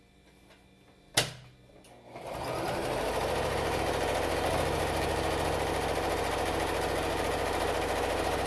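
A single sharp click, then about a second later a domestic electric sewing machine starts up and runs steadily, stitching through fabric.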